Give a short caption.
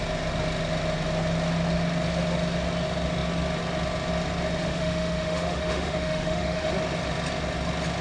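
Ford Fiesta ST rally car's engine idling steadily.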